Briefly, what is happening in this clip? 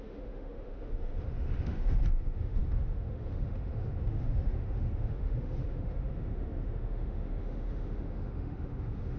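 Engine and road noise heard from inside a moving car: a steady hum over a low rumble.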